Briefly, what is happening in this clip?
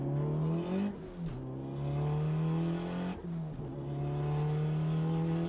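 Turbocharged Honda Civic Si four-cylinder engine heard from inside the cabin, pulling hard under full acceleration.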